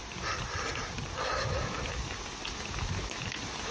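Calves walking on a paved road: a few faint hoof clicks on the concrete over a low rumbling noise.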